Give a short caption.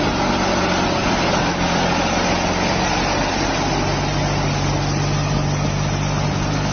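New Holland four-wheel-drive tractor's diesel engine running steadily, its speed rising and falling a little as it is manoeuvred.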